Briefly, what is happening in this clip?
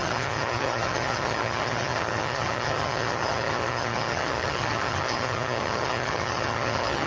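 Milling machine running steadily with a slitting saw slowly cutting through a metal tube at a low spindle speed of about 50 RPM under power feed, with flood coolant: a constant mechanical hum from the motor and drive.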